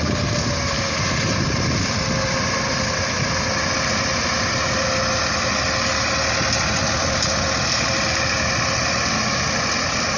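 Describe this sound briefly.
Ford 3610 and 4610 tractors' diesel engines running steadily under heavy load, pulling a sugarcane-laden trailer out of rain-softened mud.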